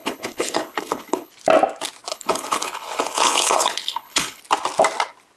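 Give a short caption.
Clear plastic shrink wrap being torn and crumpled off sealed trading-card hobby boxes, with the boxes handled and opened, in irregular rustling bursts.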